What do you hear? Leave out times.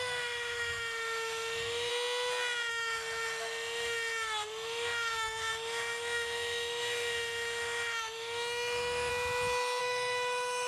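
Rotary tool spinning an EZ Thread 60-degree diamond-coated burr against the damaged threads of a threaded plug, a steady high whine whose pitch dips slightly as the burr bites into the metal.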